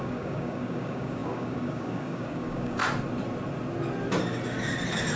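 Hydraulic elevator cab at rest at the ground floor with a steady hum. Two sharp clicks come about three and four seconds in, followed by a brighter hiss as the doors begin to open.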